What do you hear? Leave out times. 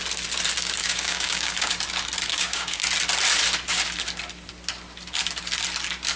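Paper wrapper of a sterile glove pack crinkling as it is opened and unfolded by hand, on and off.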